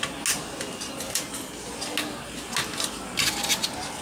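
Scattered sharp clicks and taps of a laptop's plastic and metal parts being handled, as the wireless antenna wire is tucked and the motherboard is pressed into the plastic base; the loudest click comes about half a second in.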